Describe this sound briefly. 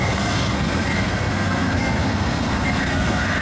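Amtrak Superliner bilevel passenger cars rolling past on steel rails as the train leaves the station.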